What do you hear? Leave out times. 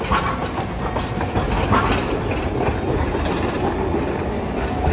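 Hiroshima Electric Railway 800-series tram passing close by on street track: a steady rumble of wheels on rail.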